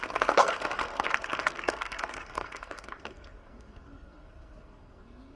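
Audience applauding, thinning out and dying away about three seconds in.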